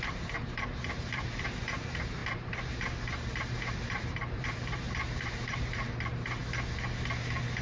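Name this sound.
magnetic stirrer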